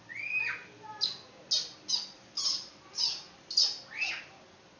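Baby monkey crying: an arched squeal, then a run of six short, harsh, high-pitched screeches about half a second apart, and a second arched squeal near the end.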